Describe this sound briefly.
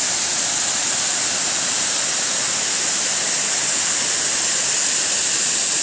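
Steady, even rushing hiss of falling water from a waterfall, many thin streams spilling down a tall cliff face.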